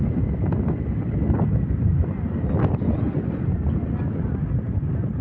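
Wind rumbling on the microphone, with road noise from a vehicle travelling along a highway.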